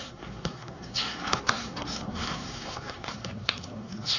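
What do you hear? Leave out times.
Pages of a paperback picture book being opened and turned by hand: short paper swishes and rustles with small clicks.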